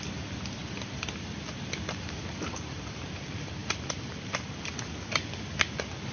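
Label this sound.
shotgun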